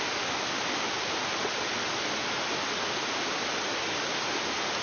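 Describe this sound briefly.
Steady rush of a small forest waterfall.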